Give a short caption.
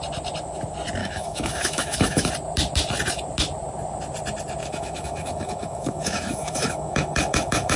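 A plastic tool scraping and crumbling pressed eyeshadow powder out of a palette pan, with a fine scratchy rasp.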